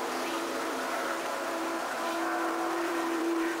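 NASCAR stock car V8 engines droning steadily on the broadcast track audio, a single-pitch hum that grows a little louder toward the end.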